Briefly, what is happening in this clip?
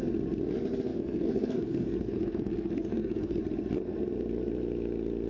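Sport motorcycle engines running at low speed, heard close up from the bike's handlebar camera.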